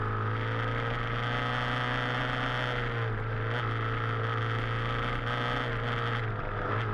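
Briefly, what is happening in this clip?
Yamaha YZ250F dirt bike's single-cylinder four-stroke engine running hard under throttle, its pitch climbing and dropping again and again as the rider accelerates and shifts through the gears.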